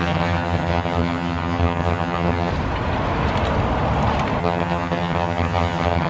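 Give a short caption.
Food sizzling and crackling on a grill over open flame, a steady hiss with faint voices in the background.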